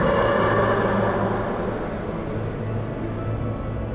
Saint Euphemia, basilica, Rovinj - after wedding
walk inside, basilica ambience, there is a nice echoing moment from outside to the inside - sounds of the crowd ...